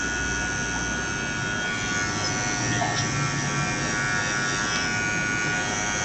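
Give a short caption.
Electric nail drill (e-file) running with a steady, faint high-pitched whine, its thin bit working the side contour of a natural nail to take off hangnails and dead skin.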